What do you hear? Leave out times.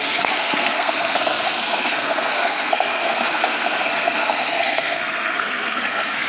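Water gushing out of an outlet into a concrete channel and rushing along it, a steady, even rush.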